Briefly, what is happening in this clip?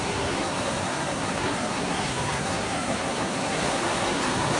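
Computerized embroidery machine running.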